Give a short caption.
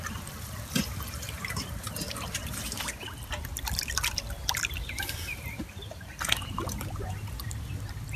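Water sloshing, trickling and dripping in small irregular splashes, stirred up by a golden retriever moving about in the water under a wooden pier.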